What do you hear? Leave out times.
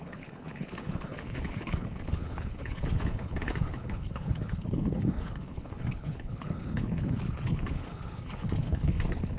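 Retro downhill mountain bike riding fast over a rough, leaf-covered dirt singletrack: a continuous, irregular rumble and clatter from the tyres, chain and frame over bumps and roots.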